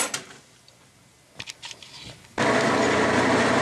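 A few light clicks, then a metal lathe suddenly starts sounding about two and a half seconds in, running steadily with a hum and gear whine while it turns down a soft lead bar with a carbide tool.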